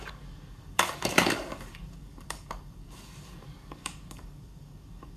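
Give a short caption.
Hands handling a smartphone over its cardboard box and plastic packaging.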